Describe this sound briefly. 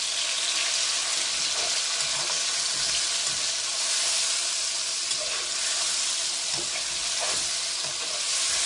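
Chopped tomatoes, onions and cumin sizzling in hot oil in a nonstick wok, stirred with a spatula, with a short sharp click of the spatula against the pan now and then.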